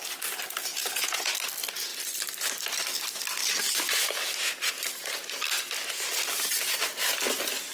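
Packaging crinkling and rustling in irregular crackles as a boxed table lamp is unwrapped by hand.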